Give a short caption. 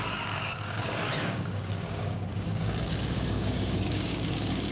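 Dodge Charger's engine revving hard during a burnout, its pitch sweeping up and down repeatedly.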